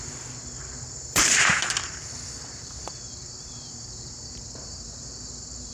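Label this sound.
rifle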